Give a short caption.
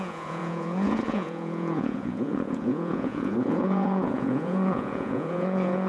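Rally cars at full throttle on a snow-covered stage. First a Subaru Impreza hatchback's engine pulls away through gear changes and fades.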